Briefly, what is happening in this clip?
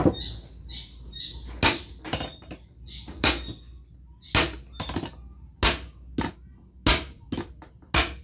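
Sledgehammer blows onto a handled forging tool held against a red-hot steel bearing ring on an anvil. Each blow is a sharp metallic strike with a high ring.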